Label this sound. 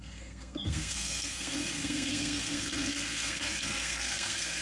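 running water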